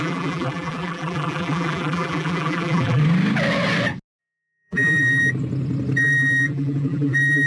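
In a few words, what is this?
tractor engine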